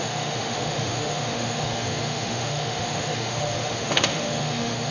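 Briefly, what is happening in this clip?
Steady whooshing hum of an electric fan running.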